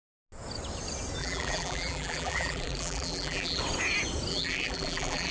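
Outdoor ambience of birds calling with short chirps and whistles, over a high chirp that repeats evenly like an insect's and a low rumble. The sound begins just under half a second in.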